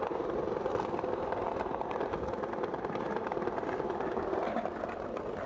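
Skateboard wheels rolling over a paved sidewalk: a steady, rough rumble with small clicks scattered through it.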